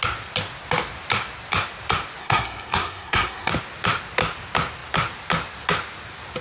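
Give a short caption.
Knife batoning: a wooden baton strikes the spine of a steel fixed-blade knife, an Esee Laser Strike, driving it down through a dense hardwood log.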